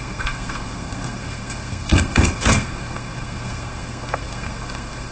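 Three quick keystrokes on a computer keyboard, a little over one and a half seconds in, over a faint steady low hum.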